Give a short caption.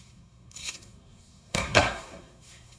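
Scissors cutting through green construction paper in a run of short, crisp snips.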